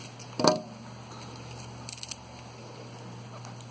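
Scissors snipping nylon beading thread: one sharp snip about half a second in, then a few light clicks a little after the middle.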